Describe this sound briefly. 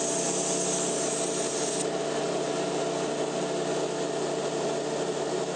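Ruwac WNS/WS-series industrial vacuum running steadily after restart: a constant motor hum under loud rushing air.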